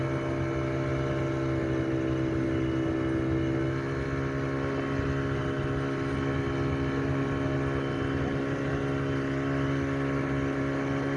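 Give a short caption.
Motorboat engine running steadily at speed while towing a loaded banana boat, one unchanging drone over the rush of water.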